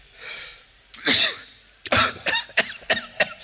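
A man coughing into a handheld microphone: a run of short coughs, several in quick succession from about a second in.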